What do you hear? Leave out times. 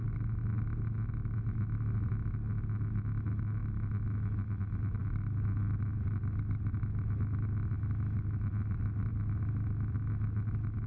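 Vehicle engine running at a steady cruise, a loud even low drone mixed with wind and tyre noise.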